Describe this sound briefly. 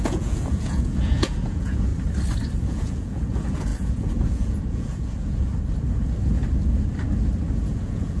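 Steady low wind rumble.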